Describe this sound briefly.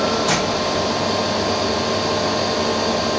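Johnford HMC500 horizontal machining centre running a pallet change.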